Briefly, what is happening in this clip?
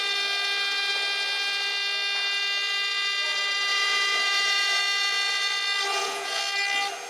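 The 1.5 kW spindle of a JCUT-1212 CNC wood router gives a steady high-pitched whine at running speed while it engraves the board.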